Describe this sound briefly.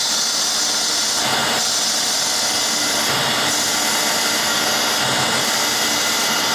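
CNC lathe running through a machining cycle on eccentric parts: a steady whine of spindles and tooling over a high cutting hiss.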